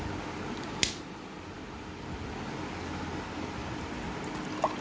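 Fanta being poured from a bottle into a drinking glass, over a steady low hum, with one sharp click about a second in.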